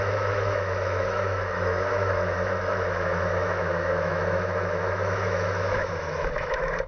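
Blade 350 QX quadcopter's electric motors and propellers whirring steadily, heard from the camera mounted on it; as it lands, the motors spool down and cut off about six and a half seconds in.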